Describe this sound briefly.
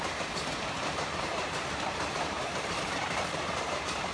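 Passenger express hauled by a WAP4 electric locomotive passing close by on the next track.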